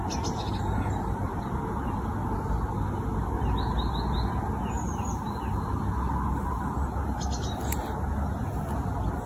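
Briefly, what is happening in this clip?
Small birds chirping faintly, short high notes scattered throughout and often in quick runs of three or four, over a steady low background noise.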